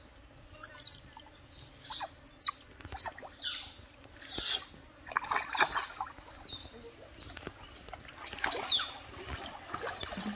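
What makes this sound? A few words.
otter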